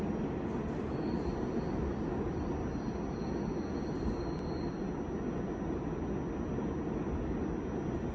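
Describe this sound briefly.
New York City subway B train car running, a steady low rumble heard from inside the car.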